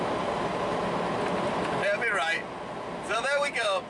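Steady engine and road noise inside the cab of a moving semi-truck. A man's voice sounds briefly twice in the second half.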